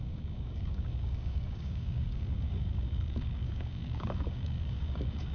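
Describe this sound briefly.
Steady wind rumble on the microphone, with water lapping against a kayak hull and occasional light knocks.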